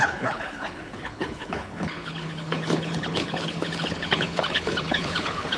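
A jumble of many squeaky toy dogs squeaking at once in short, high squeaks. A steady low hum joins in about two seconds in.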